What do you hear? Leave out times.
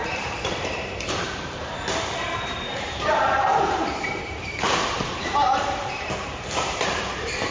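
Badminton rackets striking shuttlecocks: sharp pops scattered irregularly.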